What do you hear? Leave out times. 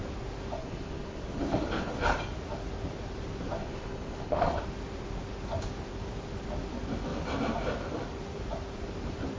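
Knife cutting pieces of whiting fish on a cutting board.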